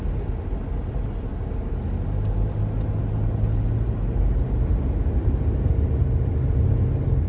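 Steady low rumble of a car driving, engine and tyres on the road, heard from inside the cabin.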